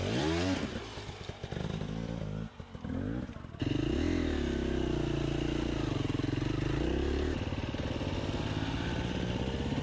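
Dirt bike engines: revs rising and falling in the first second, then about four seconds in a sudden change to a louder, steady engine note of a Husqvarna TE300 two-stroke ridden along the trail, heard close up.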